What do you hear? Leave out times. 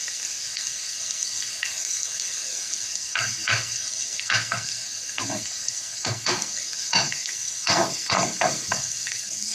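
Potato pancakes frying in hot vegetable oil in a frying pan, with a steady sizzle throughout.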